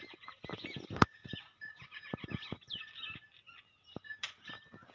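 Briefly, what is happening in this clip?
Small birds chirping and twittering over and over, with scattered sharp clicks and knocks.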